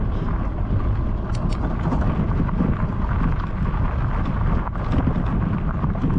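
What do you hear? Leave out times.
Steady wind rumble on the microphone with tyres rolling over a gravel trail, recorded from a moving e-bike.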